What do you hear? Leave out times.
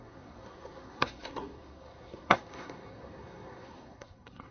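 Skateboard wheels rolling on concrete, with repeated sharp clacks of the board as tricks are popped and landed.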